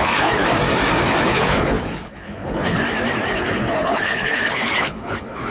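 Logo soundtrack heavily distorted by audio effects: a harsh, noisy wash with wavering high tones for about two seconds, a short dip, then a second warbling stretch that cuts off about four and a half seconds in.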